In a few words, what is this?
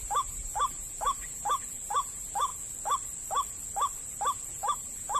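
waterhen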